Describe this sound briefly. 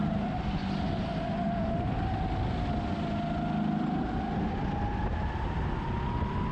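Racing kart engine running flat out on a lap, its pitch climbing slowly along the straights and dropping sharply several times as it lifts and brakes for corners, over a constant rumble of vibration.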